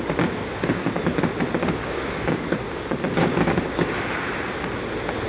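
Fireworks display going off: a rapid, unbroken run of bangs and crackles.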